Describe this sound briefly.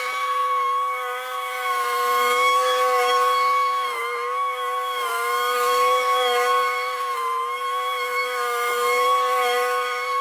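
Stand-on commercial lawn mower running at steady high throttle while mowing, a constant engine drone.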